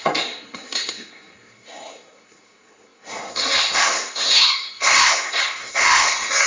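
Rubber squeaky toy squeezed repeatedly in a dog's jaws: two sharp squeaks at the start, a fainter one a second later, then after a short pause a fast run of loud squeaks, about three a second.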